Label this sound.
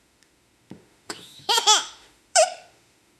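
baby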